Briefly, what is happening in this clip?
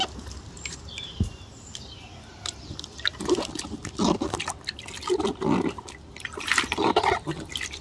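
Water splashing and dripping as eggplants are rubbed clean by hand in a wooden bowl of water and lifted out.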